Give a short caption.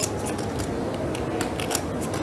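Poker chips clicking together: a continuing, irregular run of light clicks over a steady low background hum.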